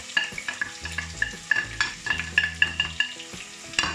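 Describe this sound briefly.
Chopped onion sizzling and spitting as it goes into hot oil in a stainless steel pot. A wooden spoon scrapes it off a plate and stirs it, knocking repeatedly against the plate and pot.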